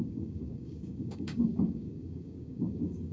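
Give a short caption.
TGV passenger train running, heard from inside the carriage.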